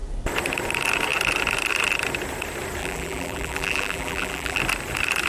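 Road and engine noise heard from inside a moving car's cabin, with small rattling clicks and repeated high chirping squeaks that come and go.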